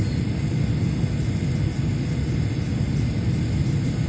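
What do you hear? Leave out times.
Steady low rumble inside a jet airliner's cabin on descent: engine and airflow noise heard from a window seat beside the engine.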